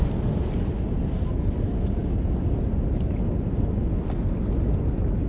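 Wind blowing across the microphone: a steady low rumble that rises and falls, with a few faint ticks.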